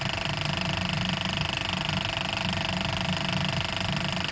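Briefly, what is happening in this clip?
A steady machine hum: a low rough buzz with several steady higher tones over it, unchanging in level.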